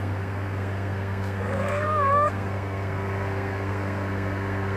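A cat meows once, a call of under a second about two seconds in, over a steady low hum.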